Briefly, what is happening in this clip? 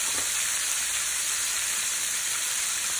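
Chicken leg quarters frying in hot vegetable oil in a nonstick pan: a steady, even sizzle.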